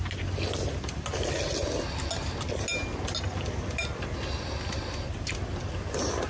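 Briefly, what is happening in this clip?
Metal spoons clinking and scraping against ceramic soup bowls as several people eat noodle soup: irregular sharp clinks, sometimes two or three close together.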